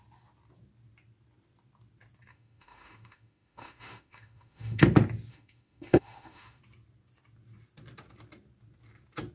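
Workbench handling sounds: a stirrup and a utility knife moved about on a wooden bench, with scattered light clicks and knocks. There is a louder clatter about four and a half seconds in, a sharp knock a second later, and another knock near the end as the knife comes to the leather.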